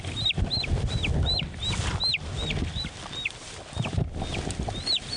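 A lost meat-chicken chick peeping loudly and repeatedly, about three short falling peeps a second, the calls of a chick separated from its flock. Low rustling and handling noise from hands searching through the grass, with a thump near the end.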